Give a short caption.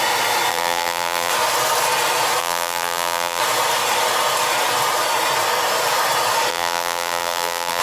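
Bernzomatic TS8000 blowtorch flame hissing loudly and steadily.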